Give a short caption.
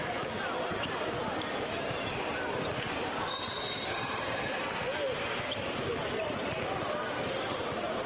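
Gymnasium crowd ambience: many voices talking at once in a large hall, with basketballs bouncing on the hardwood floor. A thin high steady tone comes and goes a few times.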